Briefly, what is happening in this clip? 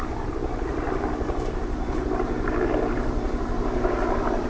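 Freight train of tank wagons rolling through a level crossing while the crossing's warning bell rings.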